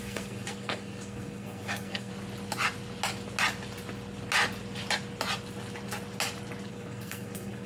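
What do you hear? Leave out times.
A kitchen utensil scraping and tapping against a tomato-paste can and a non-stick skillet as the paste is spooned out and stirred in. It comes as a string of sharp, irregular scrapes and clinks, with a steady low hum underneath.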